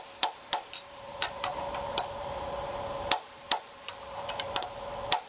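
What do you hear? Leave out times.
Hammer tapping on a socket to drive a pilot bushing into the rear of a Chevy small-block 350 V8's crankshaft. The taps are sharp and metallic, each with a brief ring.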